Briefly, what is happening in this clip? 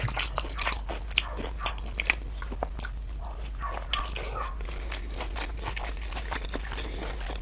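Close-miked biting and crunchy chewing of a thick, long green-and-orange seafood, many irregular sharp crunches, over a steady low hum.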